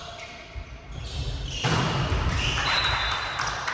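Volleyball rally in an echoing sports hall: the ball struck by hands and thudding, with a sudden loud hit about two seconds in followed by players' calls.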